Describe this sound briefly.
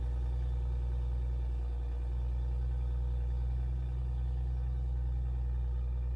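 Toyota GR Supra's 3.0-litre turbocharged inline-six idling steadily through a decatted downpipe and an aftermarket valved exhaust, a low, even rumble.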